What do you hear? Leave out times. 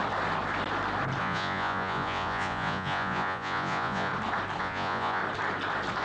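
Sustained applause from a large audience clapping steadily.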